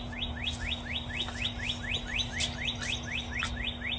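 A bird calling a quick, even series of short rising chirps, about five a second, over a steady low hum.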